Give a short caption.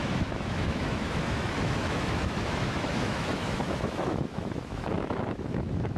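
Ocean surf breaking on a sandy beach, a steady wash of hiss, mixed with wind buffeting the microphone.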